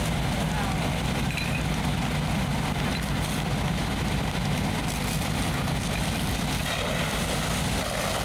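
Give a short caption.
A fire engine's engine running steadily at pumping speed, a continuous low drone, while its pump feeds the hose lines.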